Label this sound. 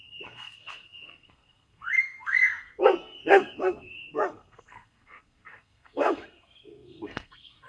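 dog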